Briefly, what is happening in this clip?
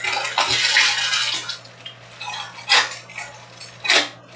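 Foil-wrapped trading card packs crinkling as they are handled, with sharp taps as packs are set down onto stacks of packs.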